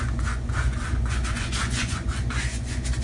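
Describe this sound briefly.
Paintbrush scrubbing acrylic paint onto canvas in quick back-and-forth strokes, in three spells with short pauses between.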